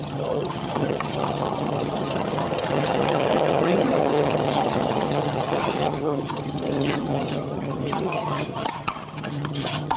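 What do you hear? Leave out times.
One-wall handball play: a rubber handball slaps sharply and repeatedly against hands, wall and court.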